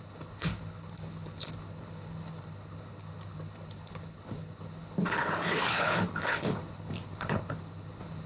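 Small plastic K'nex parts clicking as wheels are pushed onto a rod, with one sharp snap about half a second in and scattered lighter clicks. Around five and a half seconds in there is a longer scraping rustle of plastic parts being handled, ending in another click.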